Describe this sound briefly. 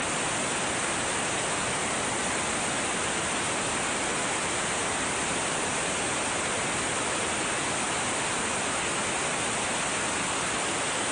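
Steady rush of wind past a camera mounted under a light aircraft's wing in flight. It is an even, unbroken hiss, strongest in the high register, with no distinct engine note standing out.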